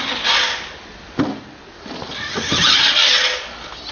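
Radio-controlled monster truck driving on a dirt track, its motor whirring and tyres scrabbling in loose dirt in two spells, with a sharp knock about one and a half seconds in and another near three seconds. Laughter is mixed in.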